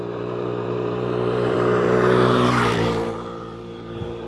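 A motor passes close by: its steady hum swells to a peak about two and a half seconds in, then fades, and its pitch drops slightly as it goes past.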